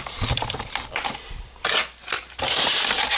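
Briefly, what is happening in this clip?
Reassembling a laptop: many clicks and taps as the plastic bottom case is pressed and snapped into place, and small screws and parts handled.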